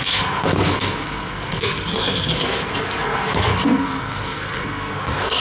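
Kaiser Shake & Bake metal baking form knocking and clinking against the worktop as it is handled, about five separate knocks, the loudest a little over three seconds in.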